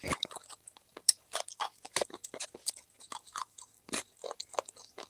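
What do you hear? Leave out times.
Close-miked biting and chewing of crunchy, chalky clay-like pieces coated in a wet creamy paste, with many sharp, irregular crunches.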